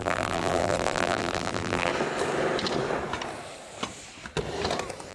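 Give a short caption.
Skateboard wheels rolling on concrete with a steady gritty rumble, broken by a few sharp clacks of a board.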